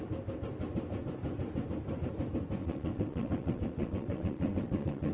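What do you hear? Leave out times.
Replica 1860s 4-4-0 steam locomotive No. 17 "York" approaching under power, its exhaust chuffing steadily and growing louder as it nears.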